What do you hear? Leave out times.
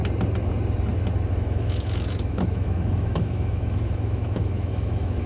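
A steady low rumble of an idling engine, with scattered small clicks and a short scrape as T27 Torx screws are turned out of a plastic cab panel with a hand bit driver.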